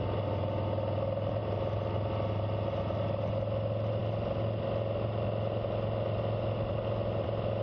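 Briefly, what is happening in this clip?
2012 Harley-Davidson Fat Boy Lo's V-twin engine running steadily while the motorcycle rides along, at an even level with no changes in revs.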